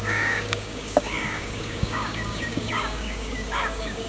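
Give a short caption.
Birds calling in the background.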